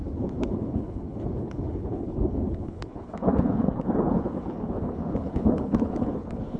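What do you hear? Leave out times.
Thunderstorm.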